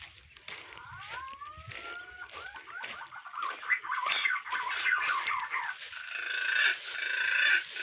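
Birds calling: a few rising whistled notes about a second in, then a dense, rapid chatter of chirps that grows louder toward the end, over footsteps through dry grass.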